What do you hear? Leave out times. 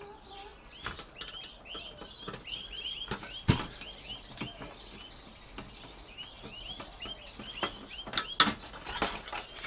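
Birds chirping over and over in the background, with scattered sharp clicks and knocks of hand tools and metal parts as a circuit board is unfastened.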